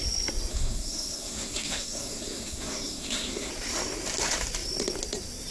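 An insect, like a cricket, gives a short high chirp about once a second, with outdoor ambience behind it. In the second half come several sharp snaps and clicks, the loudest a quick cluster near the end, from someone handling brush and twigs in the undergrowth.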